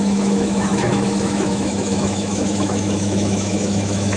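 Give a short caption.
Siemens WD14H420 washer-dryer running a wash programme: a steady hum with running water inside the machine.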